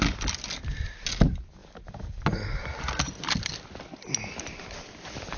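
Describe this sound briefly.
Irregular clinking, knocking and rattling of gear being handled aboard a fishing boat.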